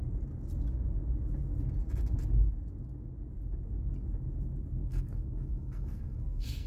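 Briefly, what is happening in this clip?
Steady low rumble of a car on the move.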